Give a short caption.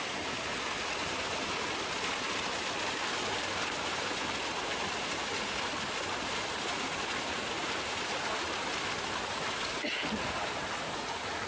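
Steady rushing of a rocky mountain stream.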